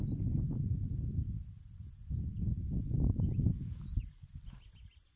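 Field crickets singing: a continuous high-pitched trill from the grass, with a low rumble coming and going underneath.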